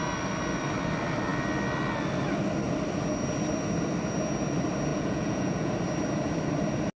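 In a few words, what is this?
vent fan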